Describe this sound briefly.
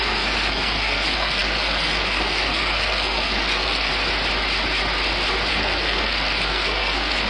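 Vibratory bowl feeder running at production speed: a loud, steady, dense rattle of plastic bottle caps being shaken up the spiral track of the stainless-steel bowl, over a steady low hum.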